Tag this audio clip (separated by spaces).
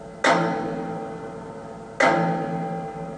metal sustain